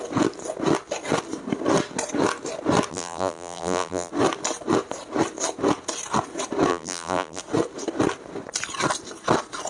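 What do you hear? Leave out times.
Close-miked chewing of crunchy, powdery, snow-like ice.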